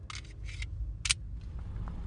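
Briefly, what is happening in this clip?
Semi-automatic pistol being handled: a series of sharp mechanical clicks and snaps.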